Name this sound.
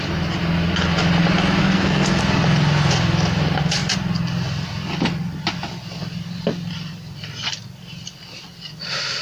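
hot air gun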